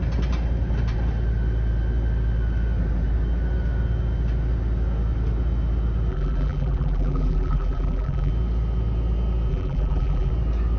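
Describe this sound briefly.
Inside a city bus under way.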